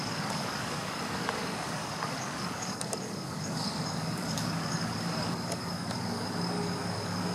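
Steady, high-pitched insect trill, cricket-like, over a low background rumble and hiss, with a few faint sharp ticks in the middle.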